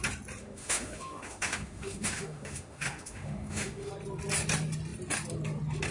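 Footsteps of a person walking on pavement, a regular tread of about one and a half steps a second, with a faint low hum in the middle.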